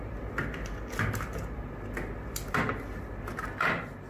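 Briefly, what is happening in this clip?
Irregular sharp clicks and light knocks of a plastic-cased controller board and its plug-in terminal connectors being handled and shifted on a wooden table, about eight in all.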